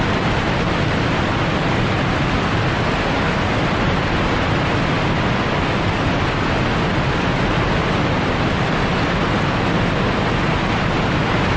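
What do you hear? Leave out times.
Steady rush of whitewater rapids, a river pouring over and around rock ledges and boulders.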